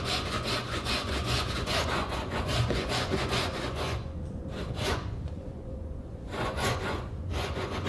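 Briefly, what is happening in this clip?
Hand tools on wood at a workbench.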